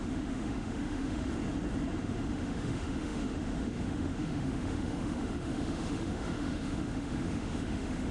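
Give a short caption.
Steady, loud blizzard wind noise with a constant low drone, likely from vehicle engines such as plow trucks.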